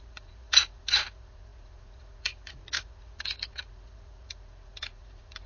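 Light, irregular plastic clicks and rattles of a small LEGO street sweeper model being handled and turned in a child's hands, with two louder clatters about half a second in.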